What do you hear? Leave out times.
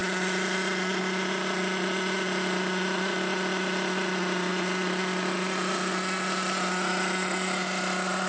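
HPI Trophy 4.6 Truggy's small two-stroke nitro glow engine running steadily at one constant speed, a brand-new engine being run in.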